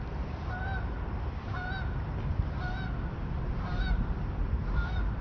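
Geese honking, a series of short calls about once a second, over a steady low rumble.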